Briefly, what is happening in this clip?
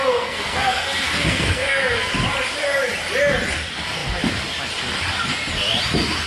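1/10-scale 2WD electric RC buggies with 17.5-turn brushless motors racing on an indoor carpet track: motors and tyres running, with frequent sharp knocks from landings and crashes on the jumps.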